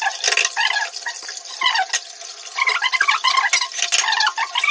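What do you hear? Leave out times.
Kitchen clatter: utensils stirring and scraping against pots and dishes, with a hiss of sizzling or running water underneath and many sharp clinks.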